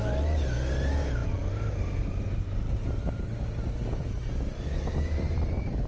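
Kawasaki Z900's inline-four engine running under a steady low rumble and being revved as the motorcycle pulls away, with a rising whine about four and a half seconds in as it accelerates.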